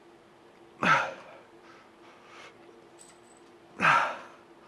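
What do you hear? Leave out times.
A man breathing out forcefully as he strains through heavy incline dumbbell curls.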